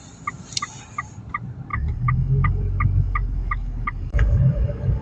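Car turn-signal indicator ticking inside the cabin, about three ticks a second, then stopping near the end as the low engine and road noise grows louder.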